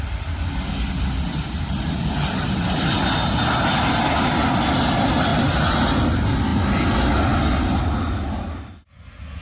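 Airbus A320 jet engines at take-off thrust as the airliner lifts off and climbs away. The noise swells to its loudest from about three and a half seconds in, then cuts off sharply near the end.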